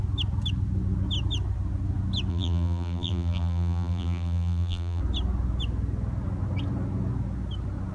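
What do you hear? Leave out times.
Baby chicks peeping while they peck at live mealworms.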